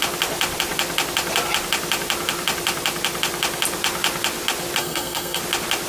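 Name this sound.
button clicks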